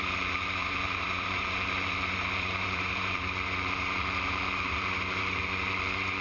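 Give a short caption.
Dominator gyroplane's engine and pusher propeller running steadily in cruise flight, heard from on board, with wind rush over the microphone.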